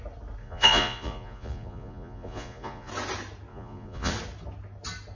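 A metal pot lid set down with a sharp ringing clink about half a second in, followed by a few short sliding, rattling noises as a kitchen drawer is pulled open.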